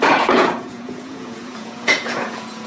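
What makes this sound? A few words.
chisel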